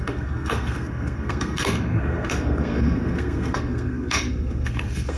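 Fingers picking at a small plastic container while trying to open it: a few sharp plastic clicks and taps at irregular intervals.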